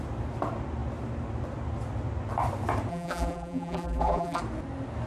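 Paper cups tapping and knocking on a tabletop as they are picked up, set down and stacked, about half a dozen light irregular taps over a steady low hum.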